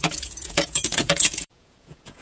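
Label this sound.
pick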